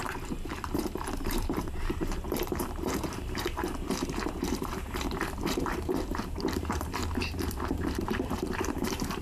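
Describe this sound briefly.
Wooden mathani (hand churn) spun back and forth between the palms in yogurt in a steel pot, making a rapid, irregular wet clicking as the yogurt is churned into frothy lassi.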